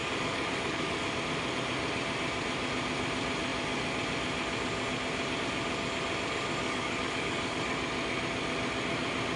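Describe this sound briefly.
Steady, loud drone of a ship's engine-room machinery running, with several constant hums over a dense mechanical noise.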